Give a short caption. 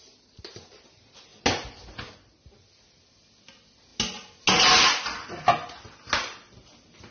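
Ceramic plates and an aluminium tart pan knocking and clattering as a baked apple tart is turned out of its pan onto a plate and flipped back onto a serving plate.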